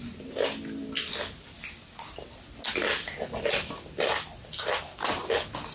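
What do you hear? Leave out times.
Close-up chewing and biting of crunchy fast food, tortilla chips from a taco salad and fried chicken nuggets, with many short, irregular crunches and mouth sounds.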